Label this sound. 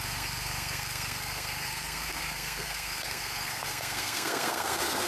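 pouring mortar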